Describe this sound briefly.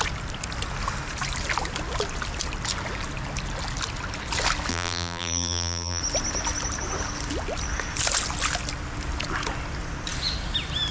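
Hooked fish splashing and thrashing at the surface in shallow river water, many short splashes over a steady low rush of moving water. Birds chirp now and then.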